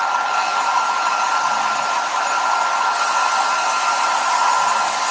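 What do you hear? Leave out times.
Handheld hair dryer blowing steadily, drying wet chalk paste. Its motor whine rises and settles to a steady pitch just after it switches on.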